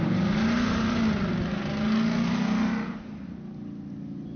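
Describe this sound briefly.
A motor vehicle driving past.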